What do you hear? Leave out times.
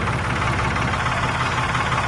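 Tractor diesel engine idling steadily at a boat launch.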